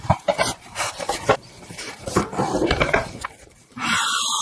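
Knocks and clatter of an aluminium track-saw rail and a track saw being set down on a wooden slab. About three and a half seconds in, a steady rushing noise starts.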